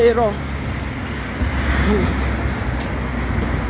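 A steady low rumble of road traffic, growing stronger about one and a half seconds in.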